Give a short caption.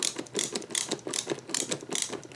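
Small electric screwdriver driving brass Chicago screws into a leather tab.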